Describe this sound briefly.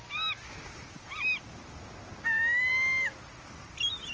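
Gulls calling in runs of short, arching cries.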